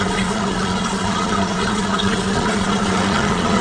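Spring water trickling steadily into a stone-walled spring basin, faint, with a low steady hum underneath.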